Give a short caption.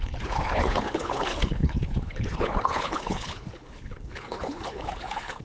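Water splashing and sloshing around a small boat on the move.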